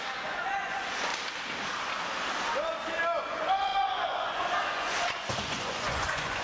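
Ice hockey play in an indoor rink: a steady wash of skates and sticks on the ice, with raised voices shouting around the middle and a sharp knock of a puck or stick a little past halfway.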